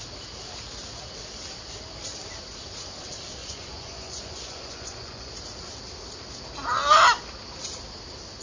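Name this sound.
rooster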